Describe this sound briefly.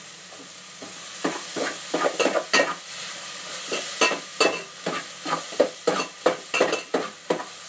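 Canned sardines sautéing with garlic, onion and tomato in a pan, a steady sizzle.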